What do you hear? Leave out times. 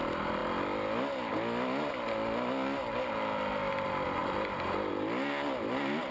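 Honda 250 four-stroke motocross bike engine, heard close from on board, revving up and falling back again and again as the bike is ridden round a dirt track.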